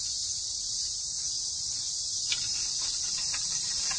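Steady, shrill chorus of summer cicadas.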